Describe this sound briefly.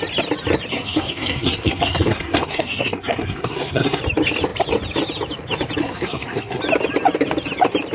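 Chicken chicks and quail in their cage calling continuously, a dense run of short chirps and peeps.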